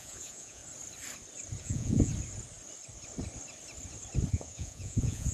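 A steady high-pitched chirring of insects in the grass, with low thumps and rumbles about one and a half seconds in and a run of them in the second half.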